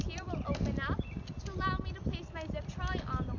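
Metal safety-lanyard clips and a zip-line trolley clicking and clinking in the hands as they are handled, with a woman's voice over them.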